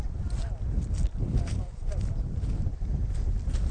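Wind buffeting a body-worn action camera's microphone, a heavy, uneven low rumble, with faint speech in the middle.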